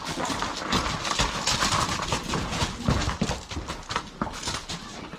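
Horses' hooves clopping and scuffing irregularly as the horses move about, with one sharper knock about two and a half seconds in.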